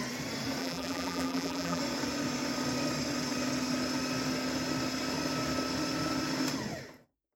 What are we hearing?
Sound effects > Objects / House appliances
MACHOffc-Samsung Galaxy Smartphone, CU Paper Shredder, Start, Reverse, Stop Nicholas Judy TDC
A Fellowes paper shredder starting, reversing and stopping.
Phone-recording, reverse